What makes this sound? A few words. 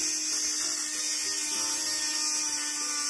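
rotary tool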